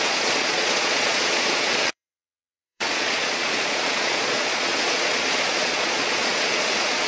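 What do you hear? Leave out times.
Whitewater rushing steadily through a river hole, a dense even roar of churning water.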